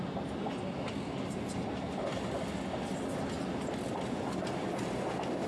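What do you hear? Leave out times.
Tandy Center Subway's electric rail car running along the track toward and past, growing steadily louder as it nears. The wheels click over the rail joints.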